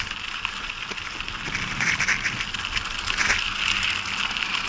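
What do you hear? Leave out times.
Bicycle tyres rolling over a trail thick with dry fallen leaves: a steady crackling rustle with many small ticks.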